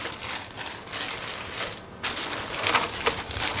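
Clear plastic zip bags of small accessories crinkling and rustling as they are lifted out of a cardboard box and set down on a table, with small irregular crackles throughout.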